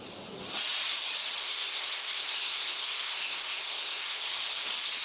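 Stovetop pressure cooker on a gas burner venting a steady jet of steam through its weight valve: a loud, even hiss that starts abruptly about half a second in. Rice is cooking inside.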